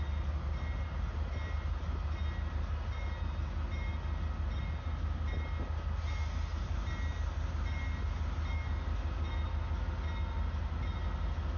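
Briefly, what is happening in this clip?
Union Pacific diesel locomotives passing close by: a steady deep engine rumble with wheel and rail noise.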